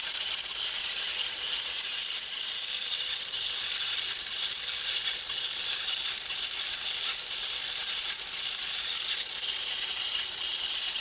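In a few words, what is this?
movie camera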